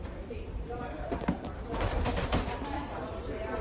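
Indistinct voices over a steady low rumble, with a short run of knocks about two seconds in.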